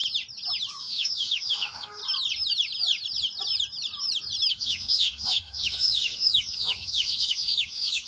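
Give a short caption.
A flock of young chickens peeping nonstop: many short, high, falling peeps overlapping into one continuous chorus.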